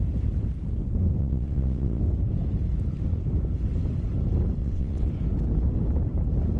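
Wind buffeting the microphone: a steady low rumble with no distinct events.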